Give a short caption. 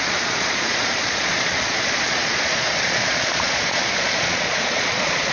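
Waterfall pouring into a rock pool.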